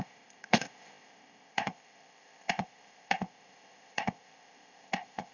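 Computer mouse clicking: sharp single clicks and quick double clicks, roughly one every second.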